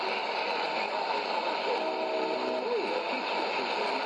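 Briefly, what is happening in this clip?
Shortwave AM broadcast on 9475 kHz coming through a Sony ICF-2001D receiver's speaker.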